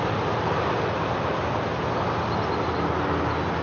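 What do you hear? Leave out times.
Steady outdoor background rush, even and unbroken, with no distinct events standing out.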